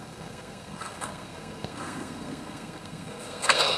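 Mostly near silence, with faint rustles and, near the end, a brief scraping slide of a tarot card being dealt onto a glossy wooden table.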